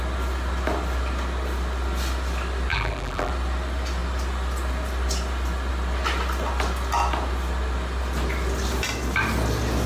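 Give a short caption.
A metal spoon scraping and tapping against a metal pot while chicken momo filling is scooped out, a few light clicks and knocks scattered through, over a steady low hum.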